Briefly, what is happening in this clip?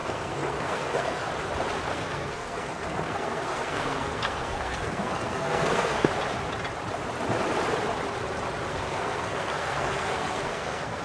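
Sea water rushing and splashing past the hull of an 11 m sailboat under way in rough seas.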